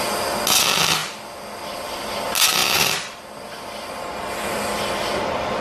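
Two short MIG-brazing stitch welds from a Fronius TransSteel 2200, each about half a second of arc noise set by the welder's trigger timer, about two seconds apart, over a steady background hum.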